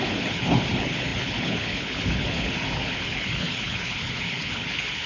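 Thunder rumbling low over the steady hiss of rain. The rumble swells about half a second in and again shortly after, then dies away.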